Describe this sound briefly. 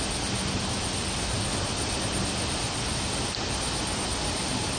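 Steady ambient noise: a continuous high-pitched chirring that breaks off briefly a few times, over a faint low hum.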